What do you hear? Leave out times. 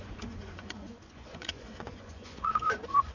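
Scattered clicks and knocks of plastic and metal as a car stereo head unit is worked into the dash trim, over a steady low hum.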